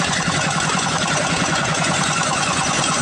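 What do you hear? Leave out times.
A homemade sawmill's circular saw blade ripping a durian log into boards, driven by a stationary engine that runs loud and fast without a break.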